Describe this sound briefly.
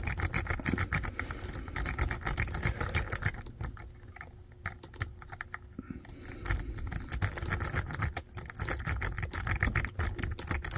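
A lock-pick rake is worked rapidly in and out of a Dom Sigma Plus cylinder lock, so that metal scrapes and clicks fast against the pins under tension.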